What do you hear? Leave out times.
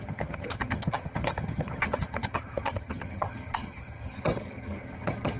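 A metal spoon clinking and scraping against a ceramic bowl as it stirs a thick, wet paste.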